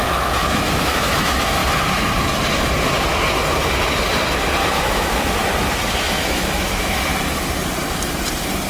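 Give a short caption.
Airbus A320-200 jet engines spooling up to takeoff power for the takeoff roll.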